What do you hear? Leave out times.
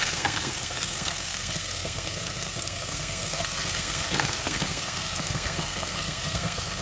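Breaded fish fillets frying in hot oil in an electric deep fryer.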